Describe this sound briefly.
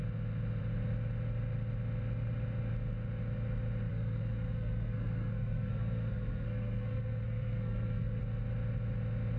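Motorboat engine running steadily at towing speed, with the rush of the churning wake behind the stern.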